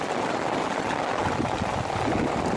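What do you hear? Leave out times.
Heavy rain falling, a steady hiss.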